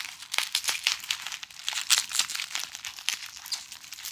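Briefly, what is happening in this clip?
Packaging wrap crinkling and rustling as it is handled and pulled open by hand, full of small crackles and ticks.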